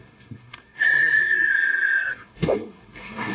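A single clean whistle held for about a second and a half and sagging slightly in pitch, then one heavy thud as a man drops face down onto a tabletop stage.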